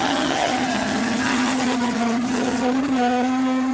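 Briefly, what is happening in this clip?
Rally car engine revving hard as the car comes past.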